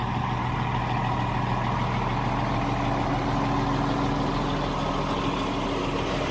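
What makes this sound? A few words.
diesel train engine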